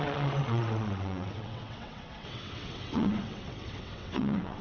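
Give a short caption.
LMS 2-6-4 tank steam locomotive starting away.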